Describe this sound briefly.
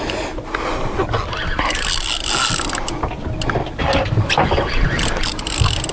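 Spinning reel worked against a hooked fish: the reel's gears and rapid mechanical clicking, in short runs with scattered single clicks between.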